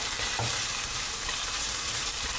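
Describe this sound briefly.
Diced potatoes and tomato paste frying in a nonstick pan, with a faint, steady sizzle as a spatula stirs and scrapes through them.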